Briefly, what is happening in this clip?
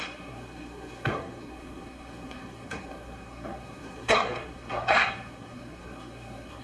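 Metal pots and pans clanking and clattering as they are rummaged through and pulled from a low kitchen cabinet. It comes as scattered knocks.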